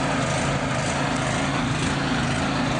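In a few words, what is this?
engine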